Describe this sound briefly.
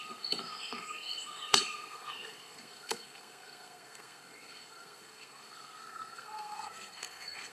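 Birds chirping in the background, with a handful of sharp knocks and clinks from kitchenware being handled: bowl, cutting board, pot and kettle.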